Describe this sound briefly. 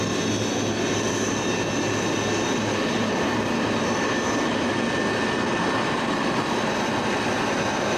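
Twin-turboprop ATR airliner's engine running on the ground, a steady hum with a fixed whine.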